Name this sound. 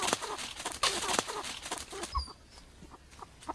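animal calls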